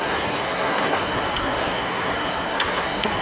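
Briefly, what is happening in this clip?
Steady rush of flowing creek water, with a few sharp clicks and knocks of gear being handled in the kayak.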